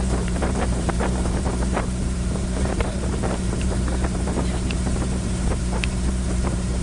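Outrigger boat (bangka) engine running at steady cruising speed, a continuous low drone. Over it, water splashes irregularly against the hull, and wind buffets the microphone.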